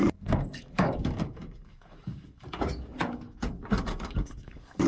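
Several sharp knocks and thunks inside a small van's metal cargo area, with quieter rattling between them. The Yamaha Blaster's two-stroke engine running cuts off just after the start and comes back near the end.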